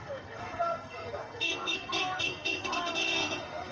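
A car horn tooting in a quick string of short beeps that ends in one longer honk, starting about one and a half seconds in, over people talking.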